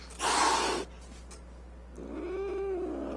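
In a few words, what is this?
cat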